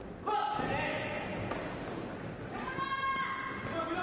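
Ringside shouting echoing in a large sports hall, breaking in suddenly about half a second in, with thuds of kicks and punches landing in a wushu sanda bout.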